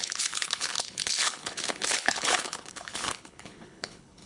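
Foil trading-card pack wrapper crinkling as it is pulled open and handled: dense crackling that dies away a little over three seconds in. A single click follows near the end.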